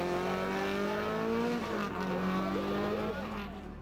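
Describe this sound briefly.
Race car engine accelerating hard up through the gears.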